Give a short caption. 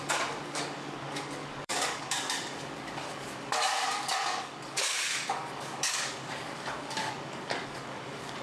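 Hand snips cutting wire mesh and metal flashing: an irregular run of sharp clicks and metallic clanks, with the sheet metal and mesh rattling as they are handled.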